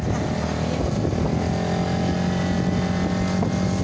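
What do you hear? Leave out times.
Small motorcycle engine running at road speed, heard from on board the moving bike.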